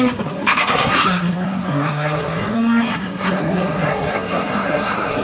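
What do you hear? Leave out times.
Two drag cars accelerating hard down the strip, their engines revving up in steps through several gear changes as they pull away.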